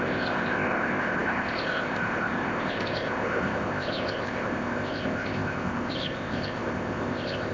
Stumsdorf railroad crossing - passing trains
Railroad, crossing, passing trains, Stumsdorf, shrinking village, post-industrial